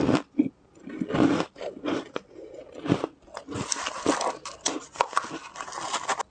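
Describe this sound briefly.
Shaved ice being crunched and chewed, a quick run of crisp crackling crunches. Several longer stretches of a metal spoon scraping and scooping through shaved ice in a bowl come between them.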